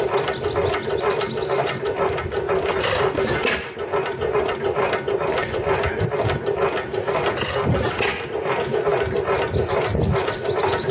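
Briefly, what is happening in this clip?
5-1/2 hp Manitoba hit-and-miss stationary engine running: a steady fast clatter from its mechanism as the flywheels coast.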